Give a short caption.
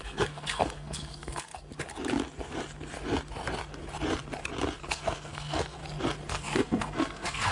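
Frozen crushed ice being bitten and chewed close to the microphone: dense, rapid crunching and crackling, over a steady low hum.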